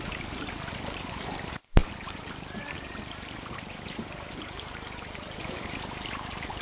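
Steady noise of running water trickling. About one and a half seconds in, the sound cuts out for a moment and returns with a sharp, loud pop.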